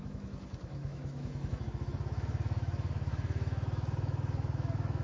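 Small engine running with a steady, low, even pulse, growing louder about two seconds in and then holding steady.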